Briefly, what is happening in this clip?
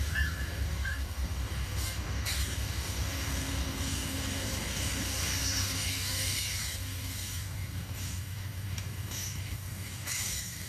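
Amtrak Capitol Limited passenger train led by two GE Genesis diesel locomotives approaching and passing on a curve.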